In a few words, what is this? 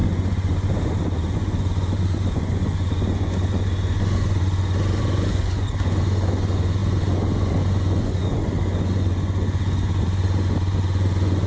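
motorcycle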